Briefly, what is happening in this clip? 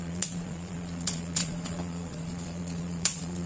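Corn kernels on a husked cob popping and crackling over a gas burner flame as they char: about a dozen sharp, irregular snaps over a steady low hum.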